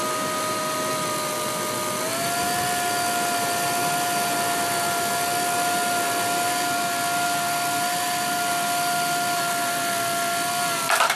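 Homemade contra-rotating pair of small electric motors spinning two propellers: a steady, loud high whine that steps up slightly in pitch about two seconds in and holds there. Near the end a sharp clatter and the whine cuts off and winds down, as one of the parts pops loose.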